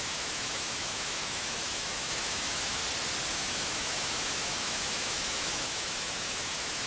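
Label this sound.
static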